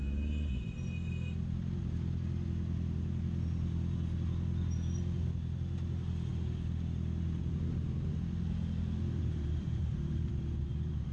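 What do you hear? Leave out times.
Honda CBR650R's inline-four engine running at low speed in stop-and-go traffic.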